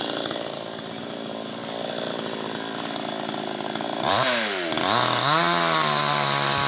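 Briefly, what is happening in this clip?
Chainsaw cutting through a felled log.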